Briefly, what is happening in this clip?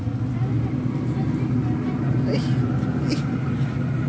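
A steady, loud low mechanical hum with several held tones.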